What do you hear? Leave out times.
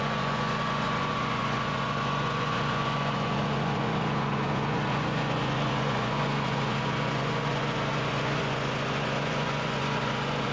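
Toro riding lawn mower's engine running at a steady speed, a continuous drone with a faint high whine over it.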